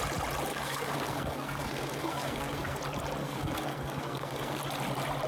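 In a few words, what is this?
waves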